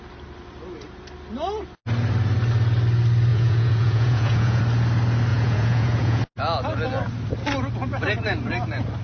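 Twin Yamaha 225 outboard motors running with the boat underway, a low steady drone that turns much louder for about four seconds from about one and a half seconds in. Voices talk over it in the last few seconds.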